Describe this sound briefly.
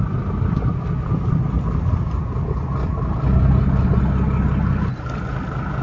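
Engines of a 2003 Luhrs 34 Convertible running at low speed as the boat manoeuvres into its slip: a steady low rumble with a faint whine above it.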